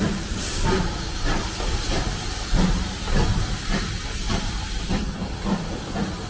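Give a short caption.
A steam locomotive pulling away with its train.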